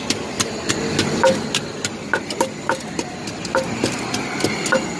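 Wooden pestle pounding in a large clay mortar while som tam is being made: sharp knocks about three a second, uneven in strength, each with a short hollow ring.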